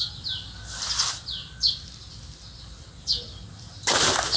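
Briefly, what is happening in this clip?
Cats playing on a folded cloth floor mat: their claws scratching and scrabbling at the fabric in quick, irregular rustles and scrapes, with short pauses between flurries.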